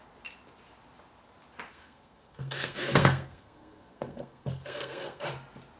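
Ryobi 18 V cordless drill-driver running in two short bursts, about two and a half seconds in and again near the end, driving a screw into a wooden cutting jig. Before it come a couple of light knocks of wood being set in place.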